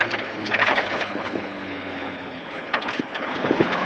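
Rally car's engine running steadily, heard from inside the cabin over a constant rush of tyre and road noise, with scattered sharp clicks of stones striking the car's underside.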